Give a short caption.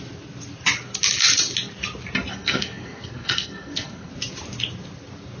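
Close-up mouth sounds of chewing seafood.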